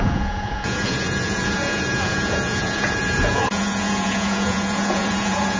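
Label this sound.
machinery noise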